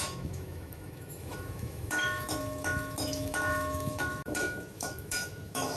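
Stainless-steel perforated ladle clinking and scraping against a metal kadai. After a single strike at the start, a run of ringing metal-on-metal knocks comes about two to three a second.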